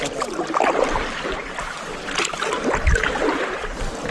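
Stand-up paddleboard paddle dipping and pulling through calm water, about three strokes a couple of seconds apart, with splashing and dripping water.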